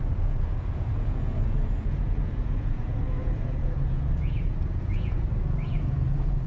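Steady low rumble of a motor vehicle running on the road, with three short high chirps in quick succession about four to six seconds in.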